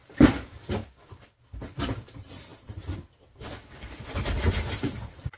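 Cardboard moving box being handled and opened: irregular knocks and scrapes, then a longer stretch of rustling near the end that stops suddenly.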